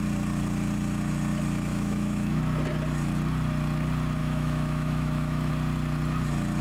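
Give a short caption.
Small engine of a new MIVA VA13 mini excavator running steadily while the boom, arm and bucket are worked.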